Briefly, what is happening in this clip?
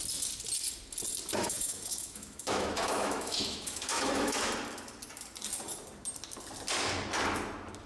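An irregular run of rustles, knocks and sharp clicks from things being handled.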